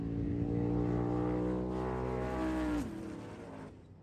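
Drag-racing pickup trucks running down the strip at full throttle, with a loud engine note climbing steadily in pitch. About three seconds in the note drops sharply, and the sound fades soon after.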